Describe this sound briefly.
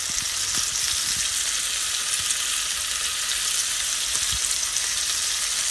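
Chicken breast pieces sizzling steadily in olive and vegetable oil in a stainless steel pan.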